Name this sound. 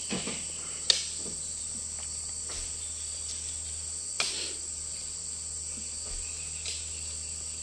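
insects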